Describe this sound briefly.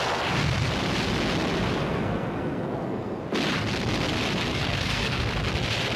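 Two explosions of a helicopter.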